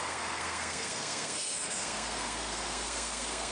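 Truck on the move: steady engine hum and road noise, the engine note dropping about two seconds in, with a brief high falling whistle just before.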